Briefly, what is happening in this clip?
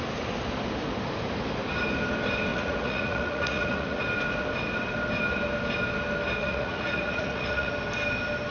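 Alstom Citadis Luas tram crossing a road bridge with a steady high-pitched whine over city traffic noise.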